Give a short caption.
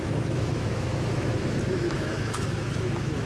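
Steady low hum of a motor vehicle engine running, with a few faint clicks.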